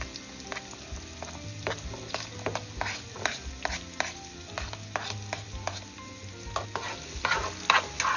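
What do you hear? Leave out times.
Diced onion and minced garlic sizzling in hot oil in a nonstick pan, stirred with a cooking spoon that clicks and scrapes against the pan.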